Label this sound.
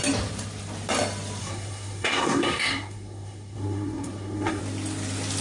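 stirring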